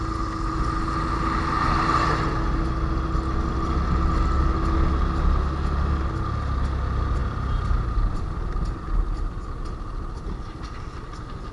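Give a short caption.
Motorcycle engine running on the move.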